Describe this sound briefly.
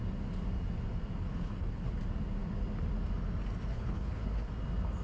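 Cabin noise of an Embraer ERJ-145 regional jet, heard inside the cabin: a steady low rumble from its two rear-mounted Rolls-Royce AE 3007 turbofans and the airframe, with a faint steady high tone.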